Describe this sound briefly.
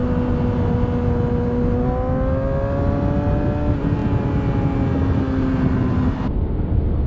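Motorcycle engine running at a steady cruise under a rushing noise.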